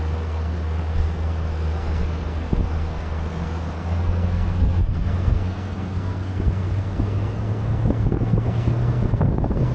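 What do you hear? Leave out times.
Honda 90 outboard motor running steadily under way, with wind on the microphone.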